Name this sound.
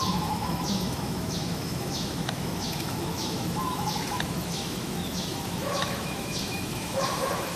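bird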